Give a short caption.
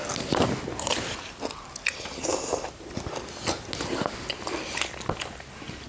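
Close-miked mouth sounds of biting and chewing crisp raw long beans: irregular sharp crunches and clicks scattered throughout.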